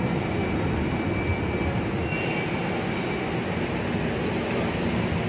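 Steady din of a rail transit station at the ticket counter: a constant rumbling noise with a faint high whine that comes and goes.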